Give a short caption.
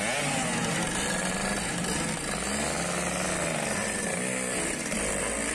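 Yamaha RX-King 135cc single-cylinder two-stroke motorcycles on Boban C33 aftermarket exhausts being revved over and over, the engine pitch rising and falling again and again, with more than one bike going at once.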